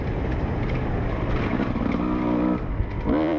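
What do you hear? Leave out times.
Motocross dirt bike engine revving hard as the bike is ridden around a dirt track, heard from the rider's helmet.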